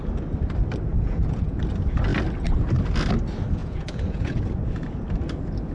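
Irregular mechanical clicks, knocks and creaks over a low steady rumble of wind and boat, with two louder clatters about two and three seconds in.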